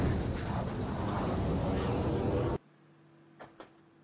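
Loud roaring rush of a surface-to-air missile launch heard from right beside the launcher. It cuts off suddenly about three seconds in, leaving a much quieter low hum with two short clicks.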